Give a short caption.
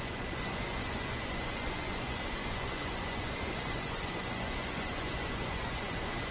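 Steady, loud hiss of microphone static with a thin, steady high-pitched whine in it.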